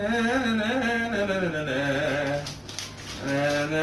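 A voice singing a slow tune with long, wavering notes, in two phrases with a short break a little under three seconds in.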